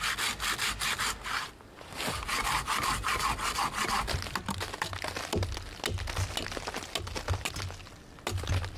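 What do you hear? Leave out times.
Curved hand pruning saw cutting into a birch burl on a standing tree: rhythmic back-and-forth sawing strokes through the wood.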